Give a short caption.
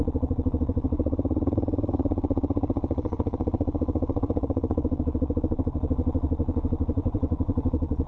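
ATV engine running as the quad is ridden, its pitch shifting with the throttle.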